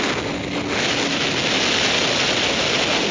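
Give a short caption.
Honda CBR954RR's inline-four engine at track speed, its pitch rising and falling through the corners, largely buried under loud wind rush on the camera microphone.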